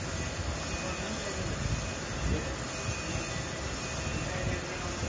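Crankshaft grinding machine running, its grinding wheel cutting a turning crankshaft journal under coolant spray: a steady rushing hiss and drone.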